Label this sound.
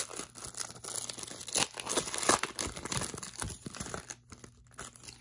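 card pack wrapper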